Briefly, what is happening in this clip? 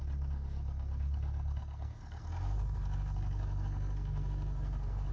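Austin FX3/FL1 London taxi's diesel engine running as the cab is driven, heard from inside the cab as a steady, heavy low note.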